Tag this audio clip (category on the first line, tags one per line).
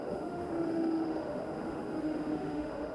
Soundscapes > Urban
TramInTampere
Rattikka
Tram